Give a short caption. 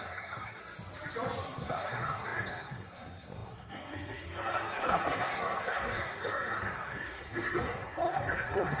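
Basketball bouncing on a hardwood gym court among indistinct voices of players and spectators, echoing in a large hall.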